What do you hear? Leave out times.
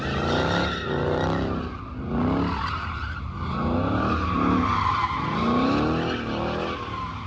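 A car doing donuts.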